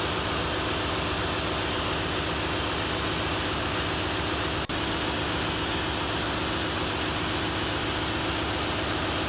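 Ship's engine-room machinery running: a loud, steady hum and hiss that does not change, cut by a momentary gap about four and a half seconds in.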